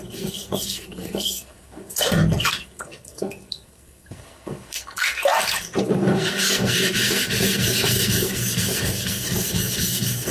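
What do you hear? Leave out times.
A wet whetstone being rubbed in steady back-and-forth strokes: two long stretches of scraping with a short pause between.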